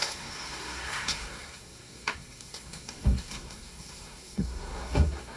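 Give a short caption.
Household objects being handled and shifted on a wooden floor under a bunk bed during cleaning: scattered knocks and thumps.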